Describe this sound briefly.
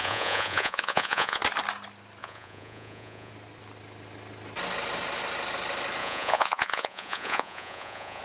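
Car engine idling as the car creeps forward. Its tyre crushes hard plastic toys with loud cracks and crunches, several times over, between stretches of steady engine running.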